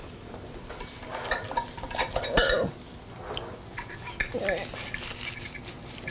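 Light clinks and scrapes of kitchen utensils against pots and pans as cubed butter is put into a saucepan to melt, in scattered short bursts.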